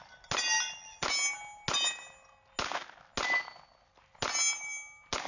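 Eight shots from a Bul Armory Axe FS Hatchet 9mm pistol, fired at a steady pace a little under a second apart, each one followed by the ringing clang of a hit on a steel target.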